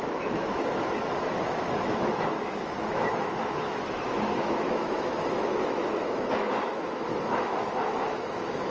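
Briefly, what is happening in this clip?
New York City Subway #7 train running through a tunnel, heard from inside the car: a steady, loud rumble of wheels on rail, with a few faint clacks.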